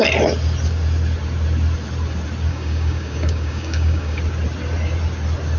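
A person coughs twice in quick succession right at the start. After that there is only a steady low rumble, fitting the transit bus idling at the curb.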